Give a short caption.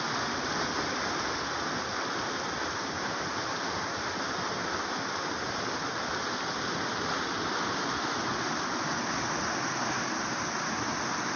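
Rushing water of a fast-flowing river churning white over rocks.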